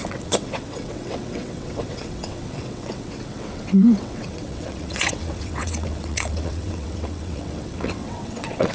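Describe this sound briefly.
Close-up eating sounds of crispy, chili-topped fried chicken wings: scattered crunching bites and chewing.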